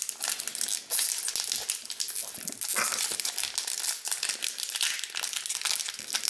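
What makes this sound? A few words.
booster pack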